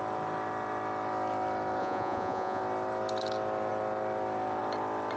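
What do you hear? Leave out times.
Metal lathe running, its motor and gear train giving a steady hum made of several tones, with a few light clicks.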